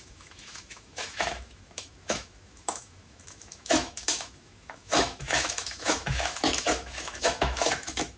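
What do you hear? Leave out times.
Slime being mixed and squeezed by hand.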